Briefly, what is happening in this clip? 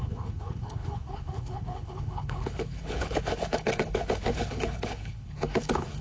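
Chickens clucking in several rapid runs of short calls.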